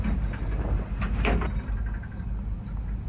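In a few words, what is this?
car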